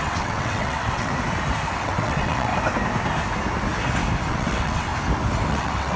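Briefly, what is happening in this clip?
Freight train of container wagons approaching and passing close by over a level crossing.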